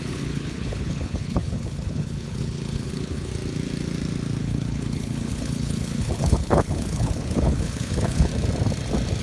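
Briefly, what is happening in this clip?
Bunton 36-inch walk-behind mower's engine running steadily under load while cutting grass.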